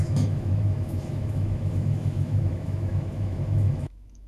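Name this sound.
water tap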